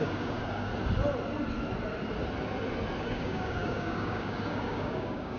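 Background hubbub of a busy indoor market hall: faint distant voices of shoppers and vendors over a steady hum.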